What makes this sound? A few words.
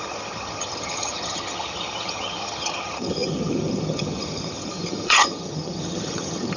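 bird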